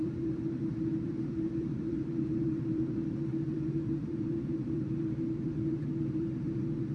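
Cabin noise inside a Boeing 787-9 on the ground before takeoff, heard from a window seat: a steady low rumble with a constant hum, the engines running at low power.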